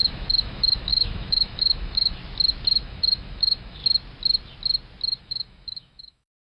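Cricket chirping: a high chirp repeating about three times a second over a low rumble, growing fainter and stopping about five and a half seconds in.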